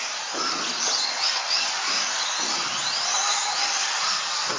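Several electric RC model cars racing, their motors whining at high pitch and rising and falling in pitch as they speed up and slow down.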